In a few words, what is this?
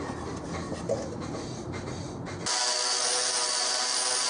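power tool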